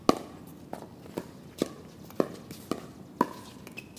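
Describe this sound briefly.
Pickleball paddles hitting a plastic pickleball back and forth in a fast doubles rally at the net.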